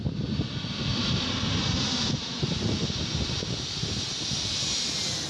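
Jet airliner flying low overhead on its descent to land, its engines a loud steady rush with a high whine that drops in pitch toward the end as it passes.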